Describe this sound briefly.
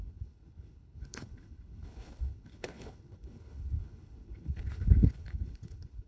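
Paper transfer tape being peeled off and rubbed over a vinyl car decal, in a few short rips and crinkling rustles.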